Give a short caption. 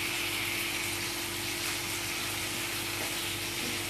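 Cauliflower, potato and tomato frying in a nonstick pan with a steady sizzle, stirred now and then with a wooden spatula that gives a few faint taps and scrapes against the pan. A steady low hum runs underneath.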